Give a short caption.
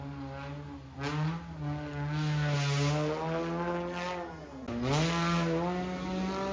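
Engine of a 4x4 off-road race vehicle revving hard in repeated surges, its pitch climbing and dropping as it drives through a river, with water splashing.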